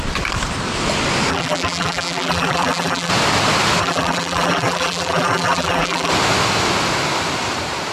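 Steady rush of flowing river water that swells and then fades out near the end, with a couple of brief knocks just after the start.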